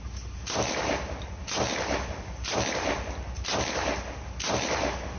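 PPSh-41 submachine gun, chambered in 7.62×25mm Tokarev, firing five shots about a second apart, each with a short echo.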